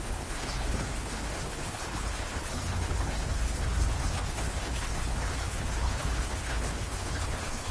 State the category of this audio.
Soundscapes > Nature